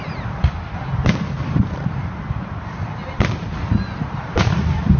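Aerial fireworks shells bursting: about five sharp bangs at uneven intervals.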